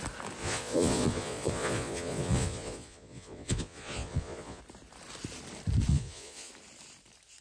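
Footsteps and rustling in forest-floor undergrowth as mushrooms are picked by hand. Scattered light crackles run through it, with a sharp click about three and a half seconds in and a couple of dull low thumps.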